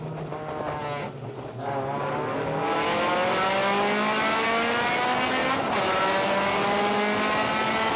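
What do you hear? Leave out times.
Honda Civic race car's engine heard from inside the cabin: running at light throttle while rolling in the pack.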